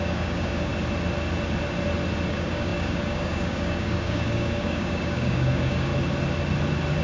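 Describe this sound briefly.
Steady low hum and hiss of background room noise, with a few constant faint tones.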